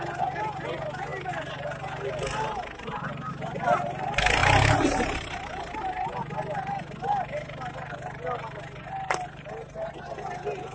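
John Deere 5310 three-cylinder turbo diesel tractor engine running steadily while a turbo fault sends up white smoke, under constant crowd chatter. A loud rush of noise about four and a half seconds in.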